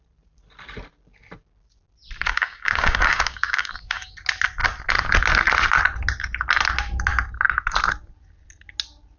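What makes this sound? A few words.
plastic sachet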